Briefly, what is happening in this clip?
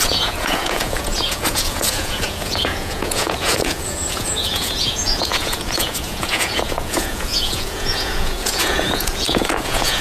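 Rustling and crinkling of a waterproof frame bag's roll-top closure as it is folded shut by hand, with scattered clicks from its straps and fasteners.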